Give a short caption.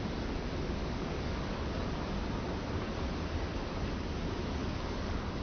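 Water rushing through a dam's open floodgates and churning in the river below: a loud, steady rush with no break.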